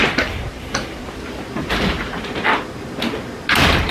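An interior door being opened and handled: a knock at the start, a few small clicks and rustles, then a louder thump near the end.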